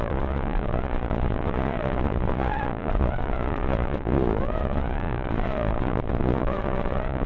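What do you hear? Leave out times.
Brushless motors (RS2205 2300KV) of an FPV racing quadcopter, heard through its onboard microphone: a whine that glides up and down with the throttle, over a steady rushing noise.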